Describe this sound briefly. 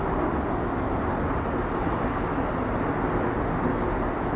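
Up escalator running: a steady, even low rumble and hum of the moving steps and drive, heard from a step as it carries the rider upward.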